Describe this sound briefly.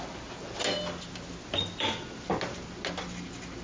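Irregular light clicks and scrapes of a hand tool working old thermal paste off a PS4 Slim's processor chip.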